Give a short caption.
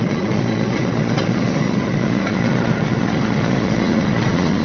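Railroad speeder running along the track: its small engine's steady drone, with sharp clicks from the wheels over rail joints at irregular intervals.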